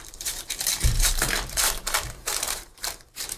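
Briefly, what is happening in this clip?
Crinkling and rustling of foil trading-card pack wrappers and cards being handled, with a few soft thuds on the table.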